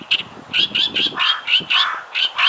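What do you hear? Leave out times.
Oriental reed warbler singing.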